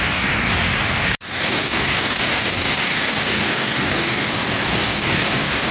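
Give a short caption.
Loud, steady rushing noise of water pouring out of the Tarbela Dam spillway under high pressure.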